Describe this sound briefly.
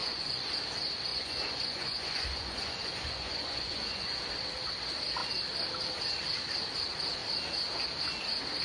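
A chorus of crickets trilling steadily in a fast-pulsing high note over an even hiss.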